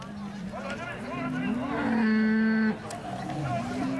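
Bull bellowing: a low moo rises in pitch from about one and a half seconds in, then holds a loud, steady note that cuts off abruptly near the three-second mark. Fainter low moos and voices are heard around it.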